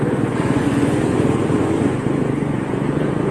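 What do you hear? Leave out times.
Motorcycle engine running steadily while riding, heard from the rider's helmet camera along with road and wind noise.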